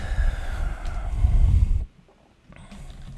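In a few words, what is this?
keyboard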